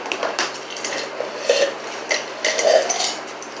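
Scattered light clicks, knocks and clinks of a drinking mug, dishes and a plastic water bottle being handled at a table.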